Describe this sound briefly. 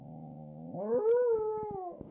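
Dog howling back in a complaining "talking" way.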